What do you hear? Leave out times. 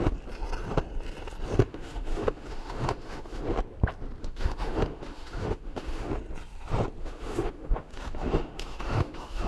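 Crunching and chewing of colourful shaved ice, dense crackling bites one after another.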